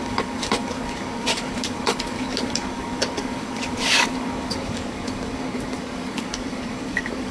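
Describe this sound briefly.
Hard plastic housing parts of a steam iron being handled and fitted together: scattered clicks and taps, with a few short scrapes, over a faint steady hum.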